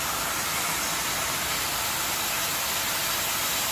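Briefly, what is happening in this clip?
Rows of bobbin-carrier rope braiding machines running.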